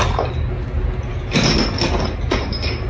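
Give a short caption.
Plastic electrical switch and socket units clicking and clattering against each other as they are picked up and packed by hand into a cardboard box, in irregular rattles over a steady low hum.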